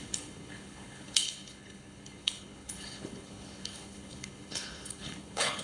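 Scattered sharp clicks and taps of plastic felt-tip pens being handled on the paper, uncapped and set down. The loudest click comes about one and a half seconds in, with a short rustle near the end, over a low steady hum.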